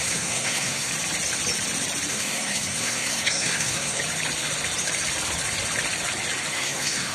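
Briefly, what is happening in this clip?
Steady outdoor ambience: a soft, even hiss like running or trickling water.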